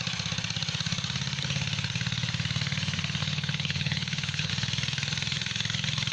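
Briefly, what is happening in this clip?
A small engine running, first in slow regular beats.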